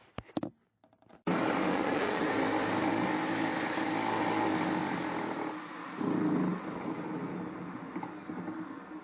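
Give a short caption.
Handheld electric grinder cutting into a resin bust.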